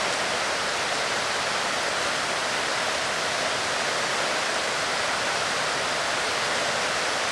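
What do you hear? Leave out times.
Heavy rain falling steadily: a dense, even hiss with no separate drops, gusts or thunder standing out.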